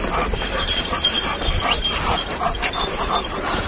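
A dog making faint short whimpering sounds, repeated several times over a few seconds, with a few light clicks among them.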